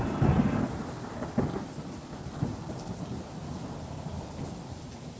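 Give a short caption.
Thunderstorm.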